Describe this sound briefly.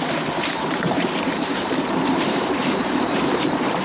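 Electric mobility scooter running over a rough dirt trail: a steady motor hum under rattling, with scattered sharp knocks as it jolts over bumps.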